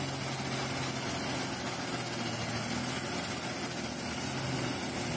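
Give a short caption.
Heavy recovery crane truck's diesel engine running under load.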